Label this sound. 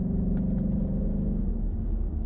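car engine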